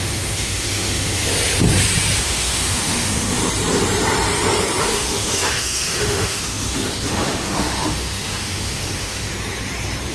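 Steady hiss of a high-pressure car-wash lance spraying water, with a single thump about one and a half seconds in.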